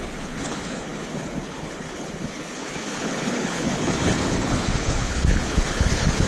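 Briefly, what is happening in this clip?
Sea waves washing over a rocky shore.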